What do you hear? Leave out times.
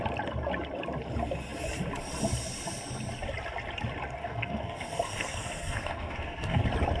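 Scuba divers breathing through regulators underwater.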